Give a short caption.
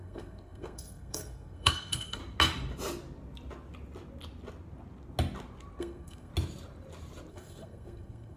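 Close chewing and wet mouth sounds of someone eating a glass-noodle salad, with a fork and spoon clicking and scraping on a plate.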